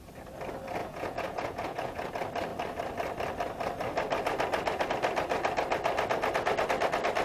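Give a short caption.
Sewing machine stitching in a fast, even rhythm, likely running down the sides of fabric handles.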